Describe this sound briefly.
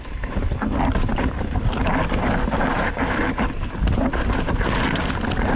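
Mountain bike descending a rocky trail: tyres rattling and crunching over loose rock, with the bike clattering over the bumps.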